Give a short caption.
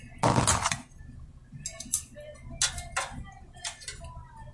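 Steel hex key clicking and tapping against the valve cover bolts of a small generator engine as they are screwed in.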